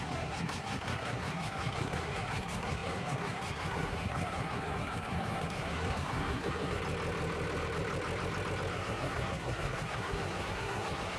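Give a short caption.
Twin-turbo 12-valve Cummins 5.9 inline-six diesel in a first-gen Dodge pickup being started to check for leaks after head-stud work. It turns over with a rapid, even chatter.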